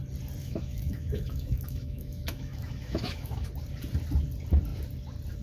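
Water lapping and splashing against a boat's hull over a low rumble, with a few sharp knocks, the loudest about four and a half seconds in.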